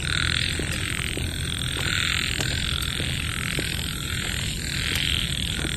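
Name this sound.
frog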